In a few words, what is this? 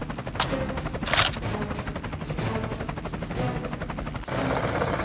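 helicopter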